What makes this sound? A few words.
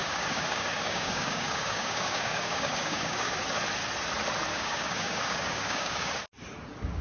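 water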